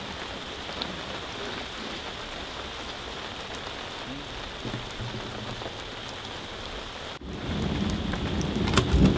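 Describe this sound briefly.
Steady rain falling, an even hiss.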